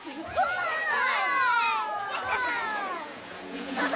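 Several young children shouting and laughing excitedly as they play, their high voices overlapping in long rising and falling calls.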